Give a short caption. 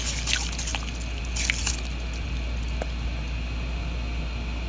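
Pot of rice parboiling at a boil, the water bubbling steadily over a low, even hum.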